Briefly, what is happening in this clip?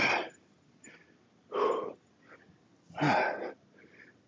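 A man breathing hard, winded from heavy kettlebell swings.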